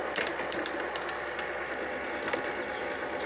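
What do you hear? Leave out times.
A Sieg SX2P mini mill's end mill taking a facing cut across a brass bearing half, the spindle running with a steady, dense machining whine and chatter.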